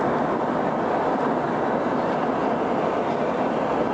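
Steady engine and airflow noise inside a Boeing 707's passenger cabin in flight, from its four Pratt & Whitney JT3D turbofans. It is an even rush with no tones or changes.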